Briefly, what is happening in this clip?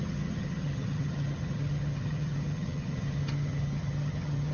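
Cat 3126 diesel engine of a Blue Bird FS-65 school bus pulling steadily, heard from inside the cab, its pitch slowly climbing as the bus gains speed.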